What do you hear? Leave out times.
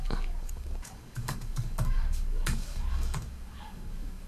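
Typing on a computer keyboard: a run of irregular, quick key clicks.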